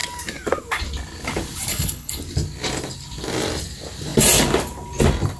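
Handling and movement rustle from a hand-held phone, then a sharp thump about four seconds in and a smaller knock just under a second later: the person carrying the phone bumping into a door.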